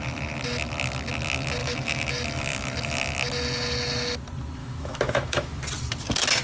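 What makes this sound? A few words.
receipt printer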